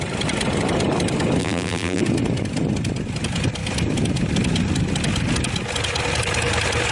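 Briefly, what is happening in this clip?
Verner Scarlett 5Si five-cylinder radial engine running at low power, growing louder as it comes close.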